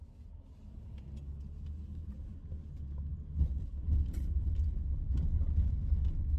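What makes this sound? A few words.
car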